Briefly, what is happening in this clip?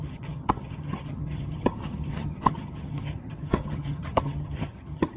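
Tennis balls struck by racquets in a fast volley exchange at the net.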